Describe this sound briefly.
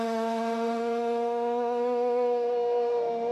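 A Citroën C2 rally car's four-cylinder engine is worked hard at high revs on a hill-climb run.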